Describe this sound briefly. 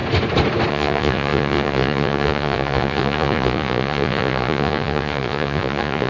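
Stone crusher running as it breaks iron ore.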